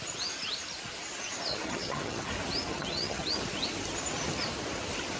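Small birds calling: short, high chirps, each a quick falling note, repeated irregularly throughout, over a faint steady outdoor background.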